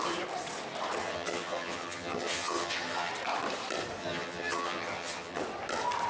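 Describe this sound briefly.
Pickleball rally.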